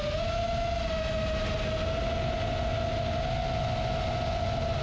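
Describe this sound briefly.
FPV quadcopter's brushless motors and 4-inch propellers whining in flight, the pitch drifting gently up and down with throttle, over a steady low rushing noise.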